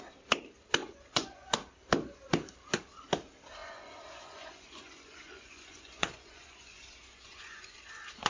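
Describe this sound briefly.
Traditional hand-spun potter's wheel turning on its pivot while clay is thrown.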